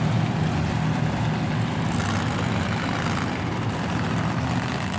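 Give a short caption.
Monster truck engines running and revving on the track, their pitch rising and falling, with crowd noise from the stands.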